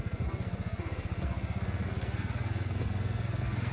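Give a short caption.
Honda Winner X's 150 cc single-cylinder engine running at low speed as the motorcycle rolls off, with a fast, even beat.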